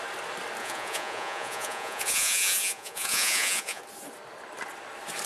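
Cardboard box being sealed with clear packing tape: hands rubbing over the tape and lid. There are two harsh rasping strokes a little over two seconds in, each about half a second long.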